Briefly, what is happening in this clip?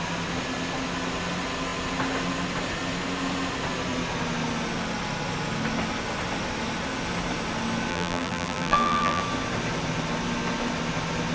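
Class 172 Turbostar diesel multiple unit running under power.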